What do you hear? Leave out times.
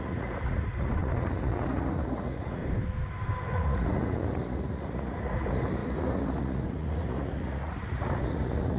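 Steady rush of wind buffeting the onboard camera's microphone as the Slingshot ride capsule swings through the air.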